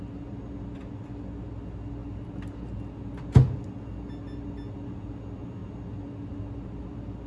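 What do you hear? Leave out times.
Steady hum of countertop cafe cooking appliances.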